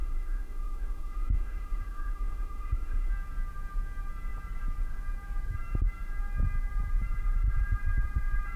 Soundscapes > Nature
STeDe tree ex macello 11.38am
Recorded with zoom H1 essential
Padova, FieldRecording